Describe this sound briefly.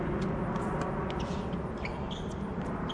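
Tennis rally: a few sharp racket-on-ball hits.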